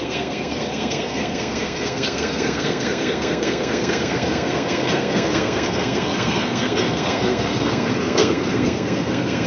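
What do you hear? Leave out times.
Tractor-driven mini combine harvester running, with a steady mechanical clatter at a fast, even rhythm.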